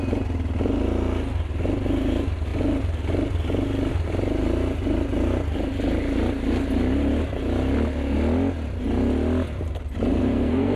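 ATV engine under way on rough ground, revving up and down in short surges as the throttle is worked, its pitch gliding upward near the end, over a steady low rumble.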